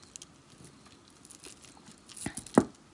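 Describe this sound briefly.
Small clicks and rustles of beaded stretch bracelets being handled and shuffled in the hand.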